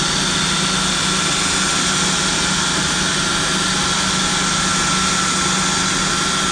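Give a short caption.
Machine polisher running steadily on a car door's paintwork, with a constant whine over its hiss.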